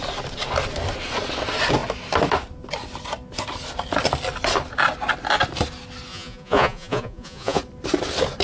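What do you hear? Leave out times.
Cardboard packaging rubbing and scraping, with irregular knocks and clicks, as a boom arm is pulled out of its box insert.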